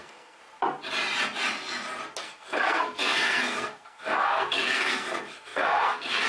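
A file rasping in long strokes along the edge of an oak board, shaping an edge profile. There are about four strokes, roughly one every second and a half, each loudest as it starts.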